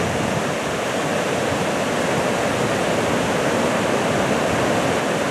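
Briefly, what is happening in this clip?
Waterfall cascading over rocks: a loud, steady rush of water.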